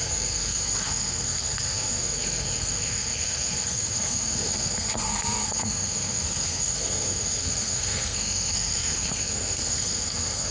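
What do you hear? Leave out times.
Steady high insect drone on two pitches from the forest, with a few faint bird calls.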